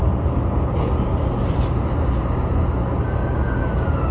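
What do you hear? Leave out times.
Steady low rumble of a JR East KiHa 110 series diesel railcar approaching.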